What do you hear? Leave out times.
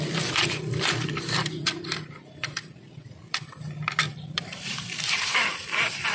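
Wet sand and mud scraping and crunching as fingers pack it into a plastic toy trailer and the toy is pushed over dirt.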